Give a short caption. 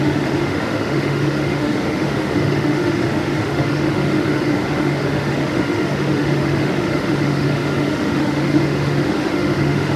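Jet airliner cabin noise on final approach: a steady engine and airflow hum heard from inside the cabin.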